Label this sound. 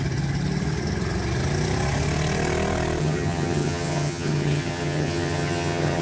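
car engine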